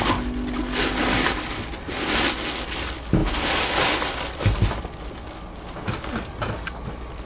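Black fabric drawstring bag and clear plastic bag rustling and crinkling in uneven bursts as a football helmet is pulled out, with a couple of light knocks around the middle.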